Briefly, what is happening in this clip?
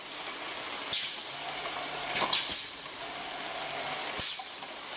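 Four-head piston sauce filling machine cycling.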